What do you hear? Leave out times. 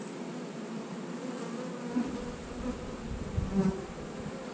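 Honey bees buzzing in a steady hum around an opened hive as a frame of comb is worked.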